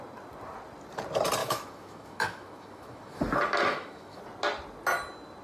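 Chopsticks and spoons clinking and tapping against ceramic bowls and dishes during a meal: a handful of short separate clatters and clicks.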